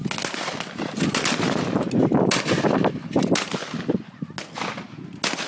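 Shotguns fired at clay targets by several guns in quick, irregular succession: about ten shots in six seconds, some louder and nearer than others.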